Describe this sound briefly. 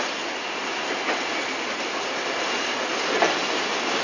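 Corail passenger coaches of an Intercités train rolling past at low speed, with wheel clacks over the rail joints at uneven intervals.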